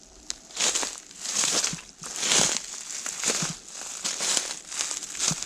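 Footsteps through dry fallen leaves and pine needles, about one step a second, starting about half a second in.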